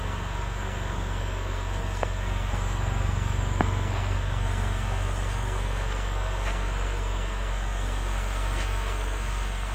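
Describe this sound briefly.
2011 Mitsubishi Eclipse's 2.4 L four-cylinder engine idling steadily.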